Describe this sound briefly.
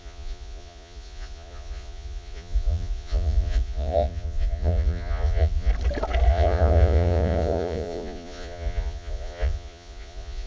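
Underwater sound picked up by a camera under water: a constant low rumble of moving water with scattered sharp clicks and a faint steady hum.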